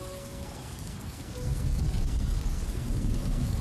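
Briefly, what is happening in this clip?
Steady rain falling.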